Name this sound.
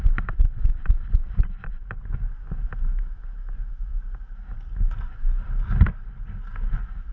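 paintball gun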